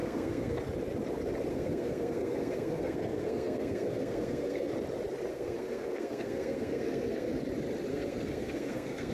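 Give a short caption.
Skateboard wheels rolling on an asphalt path.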